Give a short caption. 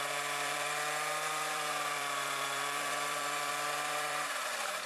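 Small two-stroke string-trimmer engine driving a homemade scooter's rear wheel by chain.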